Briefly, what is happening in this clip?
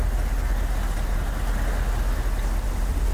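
A vehicle being driven along a road: steady engine and road rumble.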